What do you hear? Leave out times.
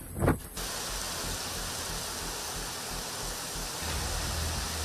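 Heavy rain falling steadily, an even hiss of downpour.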